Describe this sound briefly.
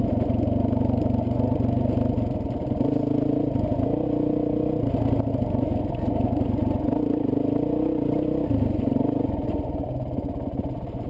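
Honda CRF450X dirt bike's single-cylinder four-stroke engine running on the trail, revs rising and falling with the throttle, sounding muffled.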